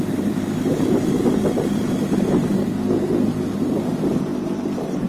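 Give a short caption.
Parsun 5.8 outboard motor running steadily with the boat under way, an even engine hum over the rush of water along the hull.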